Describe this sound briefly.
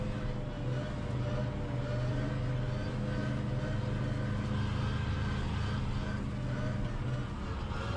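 Valtra N 121 tractor's diesel engine running steadily under load, heard from inside the cab, while it drives a Claas Corto 290 FN front drum mower through grass.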